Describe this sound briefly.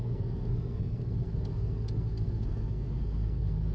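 Car interior noise while driving: a steady low engine and road rumble inside the cabin, its pitch stepping up and down with speed.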